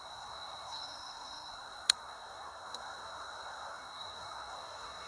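Steady hiss of background noise with a single sharp click about one and a half seconds in.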